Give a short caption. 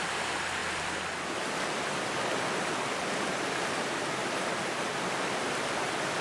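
Mountain creek running over rocks and small cascades.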